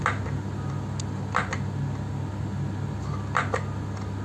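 Button clicks on an Immergas heat pump's wall controller as the service access code is keyed in: one click, then two quick pairs of clicks about two seconds apart. A faint steady low hum runs underneath.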